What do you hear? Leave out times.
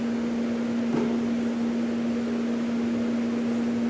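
A steady background hum with a faint hiss: room tone. No sewing machine is running.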